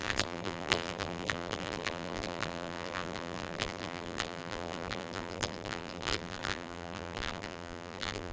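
HO scale model passenger train rolling past, its wheels clicking irregularly over the track joints, with a steady low noise underneath.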